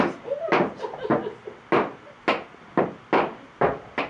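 Metal-plated tap shoes striking a wooden dance board, about ten sharp taps at an uneven rhythm of roughly two a second.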